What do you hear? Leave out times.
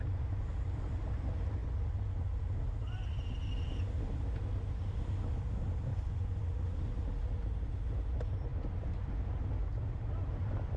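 Steady wind rumble buffeting the microphone of a handlebar-mounted camera on a road bike riding in a pack, with a hiss of tyres on asphalt.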